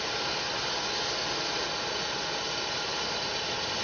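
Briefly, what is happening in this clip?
Steady whine and rush of jet airliners idling on an airport apron, with several steady tones held over an even hiss.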